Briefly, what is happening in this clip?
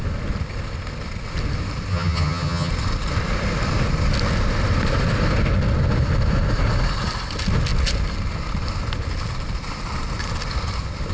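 Skis sliding and scraping over groomed snow on a downhill run, with wind buffeting the microphone.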